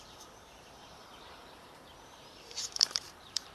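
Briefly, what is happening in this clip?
Outdoor ambience of small birds chirping over a steady background hiss.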